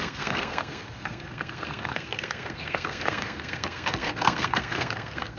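Brown paper bag crinkling and rustling in irregular bursts as a hand reaches in and lifts out a pigeon.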